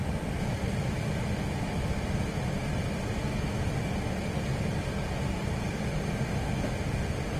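Steady low rumble inside the cabin of an Airbus A380 moving slowly on the ground, its Rolls-Royce engines running at low power; the noise holds level with no spool-up.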